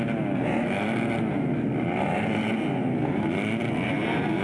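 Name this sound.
dirt bike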